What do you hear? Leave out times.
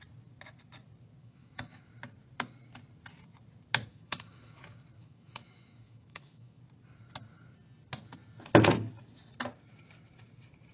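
Plastic snap tabs of an HP Chromebook 11 G8 EE's clamshell case clicking loose one after another as a pry tool is worked along the case edge: irregular sharp clicks and snaps.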